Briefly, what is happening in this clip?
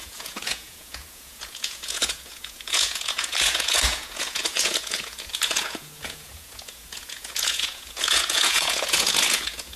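Foil wrappers of Panini Prizm baseball card packs being torn open and crinkled by hand, in irregular bursts of crackling with short pauses between.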